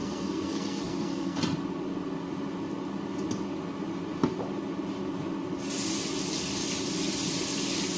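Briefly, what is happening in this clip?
A spatula scraping and clanking against a wok as green chili peppers and pork are stir-fried, over the steady hum of an induction cooktop. Soon after liquid is poured in.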